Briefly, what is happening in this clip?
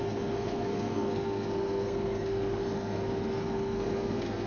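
John Deere tractor engine and pull-type forage harvester running steadily while chopping standing corn for silage, heard from inside the tractor cab: a loud, constant machine drone with a steady hum on top.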